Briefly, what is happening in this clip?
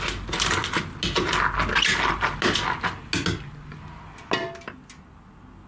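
Shredded cabbage salad being pushed through a plastic funnel into a glass jar and tamped down with a wooden pestle.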